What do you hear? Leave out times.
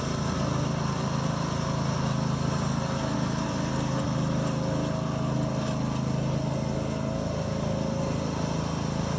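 A 1986 John Deere 180 lawn tractor's 17 HP Kawasaki gasoline engine running at a steady speed while the tractor is driven.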